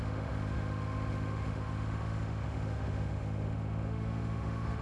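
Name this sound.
engine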